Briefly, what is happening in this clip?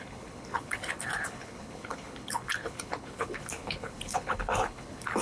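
Close-miked chewing and biting of food coated in spicy sauce.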